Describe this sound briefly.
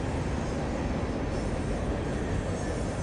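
Freight train cars (waste containers on flatcars, covered hoppers, boxcars and centerbeam flats) rolling past. The wheels rumble steadily on the rails, and high-pitched wheel squeal rises and fades over it.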